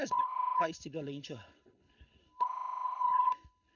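Broadcast censor bleep, a steady high beep sounding twice over a man's speech: a short one about a third of a second in, and a longer one of about a second near the end, with the voice cut out beneath each.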